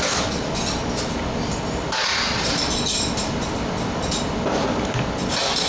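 Steady machine-like running noise with several short hisses.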